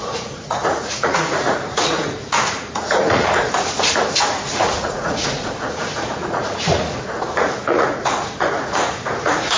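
Table tennis ball clicking off rubber bats and bouncing on the table, a run of sharp ticks.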